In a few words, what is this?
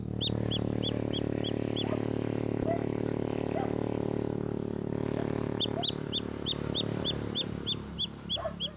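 chick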